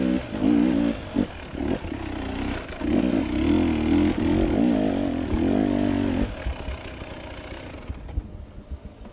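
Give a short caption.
Enduro dirt bike engine revving up and down on and off the throttle.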